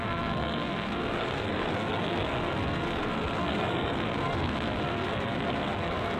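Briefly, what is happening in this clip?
Motor and propeller of a radio-controlled model plane running at a steady throttle, heard from a camera on board as a loud steady drone with a few held tones, mixed with wind rushing over the airframe.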